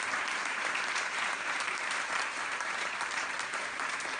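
Audience applauding: many people clapping steadily and loudly in a lecture hall.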